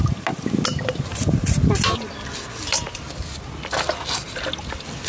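Metal pots, bowls and utensils clattering: a series of sharp clinks and knocks, the loudest about a second in and again about two seconds in.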